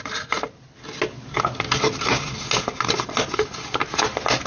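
Thin kami origami paper crinkling and crackling as fingers shape and crease a folded square vase: a run of irregular sharp crackles, a few louder ones in the middle.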